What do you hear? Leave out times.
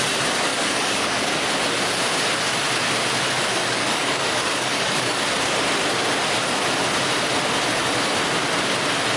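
WashTec EasyWash gantry car wash at work on a car: water spraying and the rotating brushes washing it, a steady rushing hiss.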